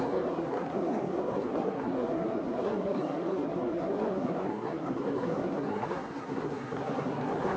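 Steady rushing road and wind noise of a car driving at speed, with no engine note or other events standing out.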